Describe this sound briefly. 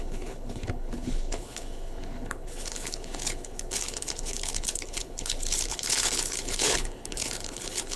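Foil wrapper of a Panini Prizm football card pack crinkling in the hands and being torn open.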